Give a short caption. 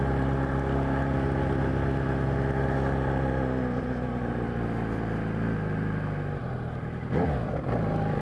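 Kawasaki Z1000's inline-four engine through an aftermarket 4-into-1 exhaust, riding.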